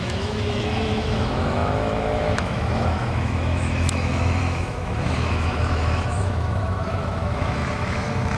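Distant ATV (quad) engine revving up and down as it rides the course, its pitch rising and falling, over a steady low rumble.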